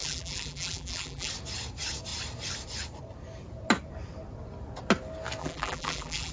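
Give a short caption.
Wooden hand-drill spindle spun back and forth between the palms, grinding into a wooden fireboard in a steady run of rubbing strokes to build friction heat for an ember.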